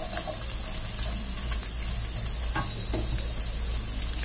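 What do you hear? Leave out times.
Eggs sizzling in hot oil in a nonstick wok while a wooden spatula stirs and breaks them up. A few light taps and scrapes of the spatula on the pan can be heard over the steady sizzle.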